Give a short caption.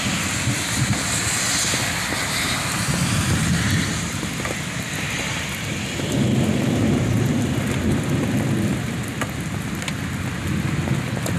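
Heavy rain pouring steadily onto wet pavement, with a low rumble that swells and fades several times.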